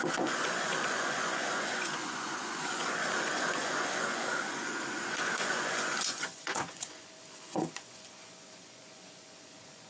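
Craft heat gun blowing steadily, then switched off about two-thirds of the way through. A couple of sharp knocks follow as the canvas is handled on the table.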